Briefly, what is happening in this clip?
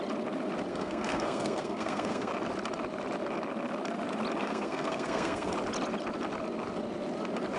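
A vehicle engine running at a fairly steady pitch under a constant rush of noise.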